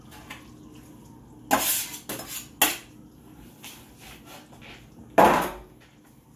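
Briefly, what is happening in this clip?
Metal spoon clanking and scraping against a metal tray and a skillet as chicken pieces are spooned into the pan: irregular clatters.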